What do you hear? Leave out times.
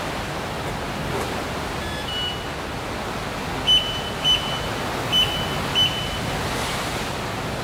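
A steady background hum with short, high-pitched beeps.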